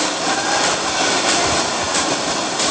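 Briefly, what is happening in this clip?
Steady rumbling road and wind noise on the microphone as the camera travels slowly along a paved street.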